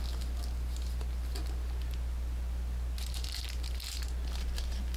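Plastic packaging crinkling and tearing as it is opened by hand, in two faint spells, one near the start and another around three to four seconds in, over a steady low hum.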